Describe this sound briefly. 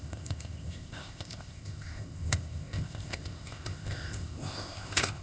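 Leaves and twigs rustling and snapping in a mango tree's branches: scattered sharp clicks.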